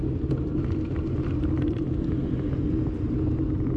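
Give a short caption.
Steady wind rumble and tyre-on-tarmac road noise from a camera mounted on a moving road bicycle, with motor traffic passing on the road alongside.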